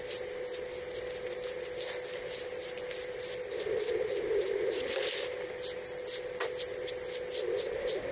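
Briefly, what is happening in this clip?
A small paintbrush working finish onto a wooden draw knife handle: faint, irregular light clicks and short brushing scratches, over a steady faint tone.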